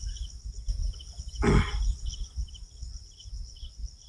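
Insects chirping in a steady, repeating pattern over a constant low rumble. About one and a half seconds in there is one short, rough noise.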